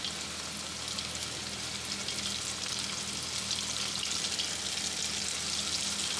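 Flour-dusted venison tenderloin slices frying in about a quarter inch of hot vegetable oil in a cast-iron skillet: a steady sizzle with a dense patter of small pops.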